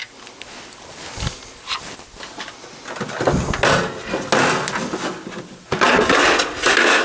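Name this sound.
power screwdriver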